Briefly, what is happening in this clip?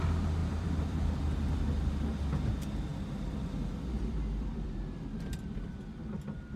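Cabin sound of a 1987 Land Rover Defender 90 on the move.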